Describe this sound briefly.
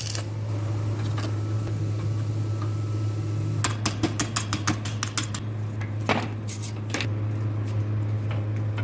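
Steel parts clinking and knocking as they are handled, over a steady low hum.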